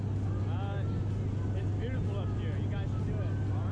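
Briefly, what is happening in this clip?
Loud steady drone of a small jump plane's engine and propeller heard inside the cabin during the climb.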